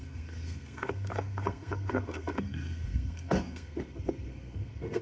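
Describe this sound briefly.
Scattered light clicks and knocks of small aluminium air-filter parts being handled and set down.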